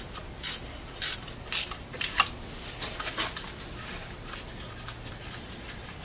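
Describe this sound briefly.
Socket wrench ratcheting in short runs of sharp clicks as the mounting bolts of a new Briggs & Stratton Magnetron ignition coil are tightened down against the flywheel gap.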